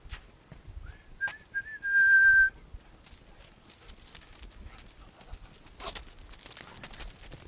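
A person whistling: a few short rising-and-falling chirps, then one held, clear note lasting under a second. About a second later comes a string of light, quick clicks and jingles that runs on to the end.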